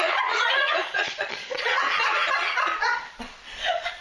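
Women laughing hard together, with a short lull about three and a half seconds in before the laughter picks up again.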